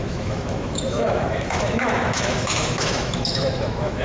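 Indistinct voices in a gym, with a quick run of about five sharp knocks starting near the middle and lasting about a second and a half.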